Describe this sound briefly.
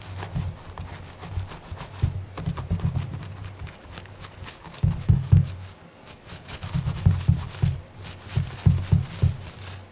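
Very long pointed nails scratching and rubbing through hair in a scalp massage, close to the microphone.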